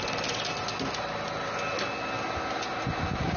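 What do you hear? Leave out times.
Elmo SC-18 Super 8 sound projector running with a steady mechanical hum.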